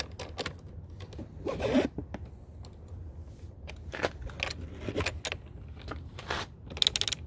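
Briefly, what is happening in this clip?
Ratcheting wrench clicking in several short bursts as it tightens the cable nuts on a trailer battery's negative terminals.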